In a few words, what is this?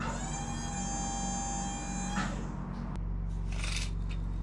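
hydraulic pump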